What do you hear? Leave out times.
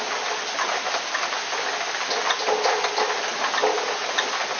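Heavy downpour: rain pouring steadily, a dense even hiss of rain hitting the ground and surfaces.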